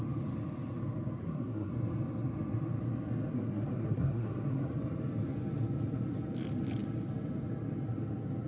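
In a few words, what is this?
pellet smoker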